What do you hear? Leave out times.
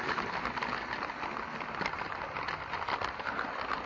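LEGO train running along plastic track, heard from a camera riding on the train: its motor and gears whirring and the wheels clattering in a steady rattling hiss full of fine rapid clicks.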